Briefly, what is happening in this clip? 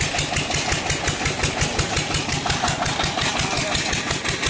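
A single-cylinder diesel tubewell engine running steadily under load, driving the well pump through a flat belt and pulley. It makes a fast, even thudding beat.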